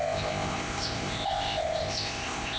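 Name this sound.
cuckoo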